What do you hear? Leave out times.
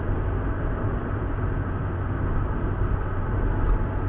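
Car cabin noise while driving at road speed: a steady low engine hum and tyre rumble heard from inside the car.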